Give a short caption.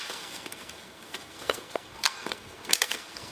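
Stiff clear plastic blister packaging crackling and clicking as gloved hands flex it and pull a pair of pliers out of it, in irregular sharp crackles.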